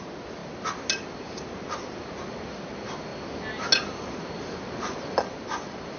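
Pair of 20 kg kettlebells clinking against each other during clean-and-jerk reps: about ten short, sharp metallic clinks at irregular intervals over a steady background noise.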